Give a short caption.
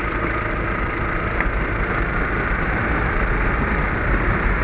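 Racing kart engine heard from on board at speed, its note rising and falling as the kart goes through corners and along straights, over a steady low rumble of wind and vibration on the microphone.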